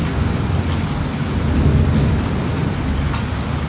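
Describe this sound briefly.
Steady heavy rain falling on a concrete rooftop and courtyard, with scattered ticks of drops.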